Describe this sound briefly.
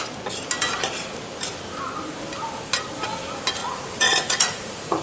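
Garlic fried rice sizzling on a teppanyaki flat-top griddle, with steel spatulas repeatedly striking and scraping the griddle surface as the rice is chopped and turned. The sizzle is a steady hiss.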